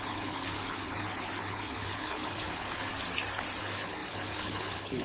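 Marinated anchovy pieces deep-frying in hot oil in a steel kadai: a steady, even sizzle of bubbling oil, with a low steady hum underneath.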